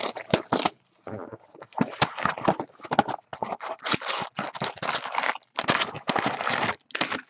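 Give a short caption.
Trading-card pack wrappers and box wrapping crinkling and tearing as hands unwrap a hobby box and handle its foil packs: irregular crackles and rustles.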